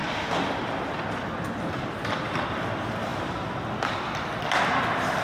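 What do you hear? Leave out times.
Ice hockey arena during play: spectators' voices over a steady echoing hall noise, with a few sharp knocks of sticks and puck.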